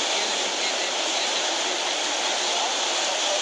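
Beach ambience: a steady rushing noise of surf washing up onto the shore, without pause or change.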